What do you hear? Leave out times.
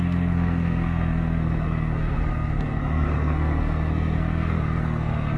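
KTM 390's single-cylinder engine pulling hard.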